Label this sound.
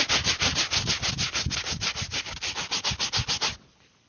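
shoe brush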